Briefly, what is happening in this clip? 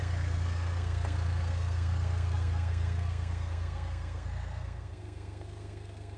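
1994 Honda Acty truck's 656 cc three-cylinder engine idling steadily.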